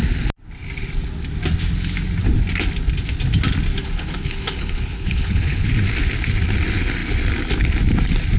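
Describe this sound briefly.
Wind rush on the camera's microphone and tyres rolling over dirt and gravel as a YT Capra mountain bike rides a trail, with scattered knocks and rattles from the bike going over rocks.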